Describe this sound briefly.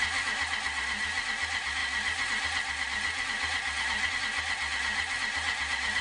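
Toyota 1UZ-FE V8 being cranked on its starter motor without firing, the fuel pump fuse pulled so it only turns over to build oil pressure in the freshly installed engine.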